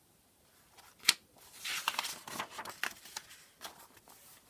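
A picture book's paper page being turned by hand: one sharp flick about a second in, then a couple of seconds of paper rustling as the page is pressed flat.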